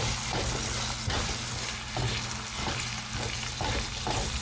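Julienned carrots and garlic sizzling in melted butter in a frying pan while being stirred with a spatula, which scrapes and taps against the pan at irregular moments.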